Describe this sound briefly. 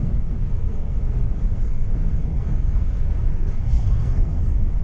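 Car cabin noise at cruising speed: a steady low rumble of tyres on the road and the running engine.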